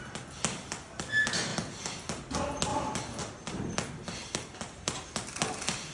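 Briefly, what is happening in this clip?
Boxing gloves striking a water-filled aqua punching bag in quick combinations.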